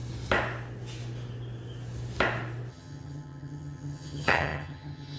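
Santoku knife slicing crosswise through a star fruit and knocking down on a bamboo cutting board: four sharp cuts about two seconds apart, each with a short wet crunch as the blade passes through the fruit.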